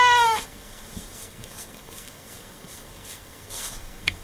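A domestic black cat gives one short meow, about half a second long, its pitch rising at the onset and dipping at the end. After it come faint rustling and a small click near the end.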